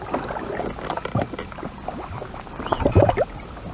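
Water sloshing and slapping around a small boat, with scattered knocks and handling noises, and a louder splash or knock about three seconds in.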